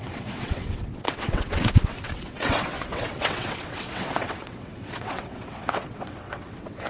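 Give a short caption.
Dry, dead oil palm fronds and frond bases being pulled apart and broken by hand: irregular crackles, snaps and rustling, with a few louder cracks.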